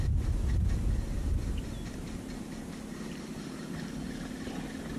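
Wind rumbling on the camera microphone aboard a kayak, in uneven low gusts that die down after about two seconds to a quieter steady background.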